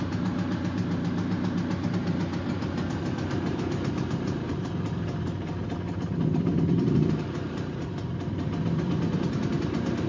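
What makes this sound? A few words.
scooter engine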